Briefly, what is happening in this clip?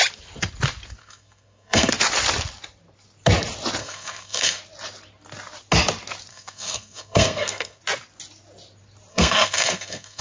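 Axe chopping into a large felled log.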